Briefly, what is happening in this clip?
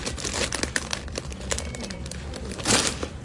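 Clear plastic bag crinkling and crackling as it is handled around a piece of bread being eaten.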